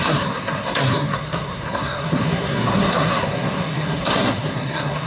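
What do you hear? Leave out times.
Kobelco SK210 crawler excavator's diesel engine running steadily.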